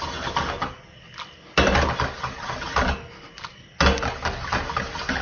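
Cooking pan with gnocchi in tomato sauce being stirred and moved, scraping and knocking in several bursts; the loudest start about two and four seconds in.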